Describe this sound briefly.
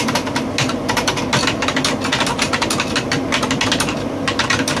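Typing on a computer keyboard: a run of quick, irregular key clicks with short pauses between bursts.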